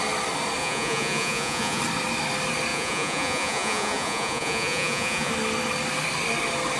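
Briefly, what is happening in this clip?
Bagless upright vacuum cleaner running steadily as it is pushed back and forth over carpet: an even rushing hum with a constant whine.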